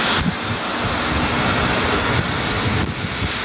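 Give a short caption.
Jet-powered drag vehicle's turbine engine running loud.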